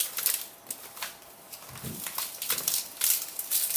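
Ti leaves rustling and crackling in quick, irregular bursts as they are folded by hand around pork into a laulau bundle.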